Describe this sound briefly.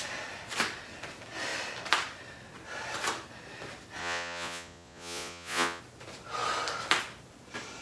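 A woman's breathing while she exercises, faint and rhythmic.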